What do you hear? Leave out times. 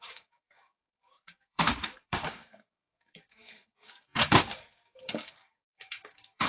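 A plastic water bottle being flipped and landing: a series of separate sharp knocks and thumps, about eight of them.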